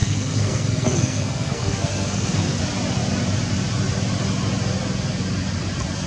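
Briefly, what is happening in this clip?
Steady low rumble and hiss of outdoor background noise.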